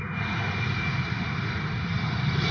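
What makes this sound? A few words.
jet engine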